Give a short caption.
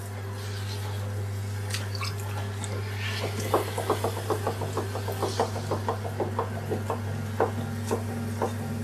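Wet clay squelching and rubbing under a potter's hands on a spinning potter's wheel, over the wheel's steady low motor hum.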